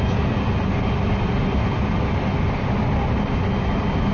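Running noise of a 223 series 6000-subseries electric train, heard from inside the car: a steady rumble of wheels on rail.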